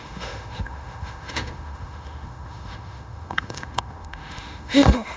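Handling noise from a phone being carried while someone moves about, with a few light clicks and one sharp, loud thump near the end.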